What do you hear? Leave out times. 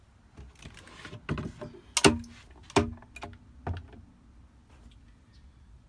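A handful of hollow knocks and bumps with a short low ring after the loudest, most likely someone moving about and handling things in a small boat cabin.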